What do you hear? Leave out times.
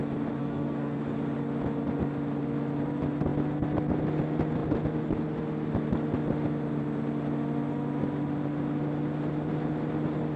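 Motorcycle engines running at a steady cruising speed, holding an almost unchanging note.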